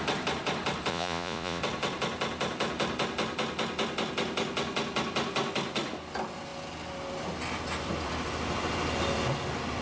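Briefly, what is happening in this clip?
Heavy diesel machinery runs while an excavator loads rubble into a tipper truck.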